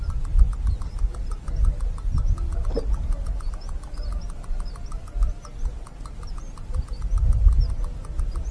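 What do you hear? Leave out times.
Wind rumbling and gusting on the microphone.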